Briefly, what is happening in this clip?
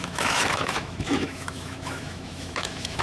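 Clear plastic packaging bag and paper sheets crinkling and rustling as a cross-stitch kit's pattern sheet and thread card are slid back inside.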